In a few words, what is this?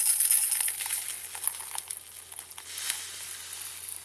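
pouring flour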